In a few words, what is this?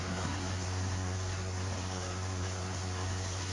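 tractor engine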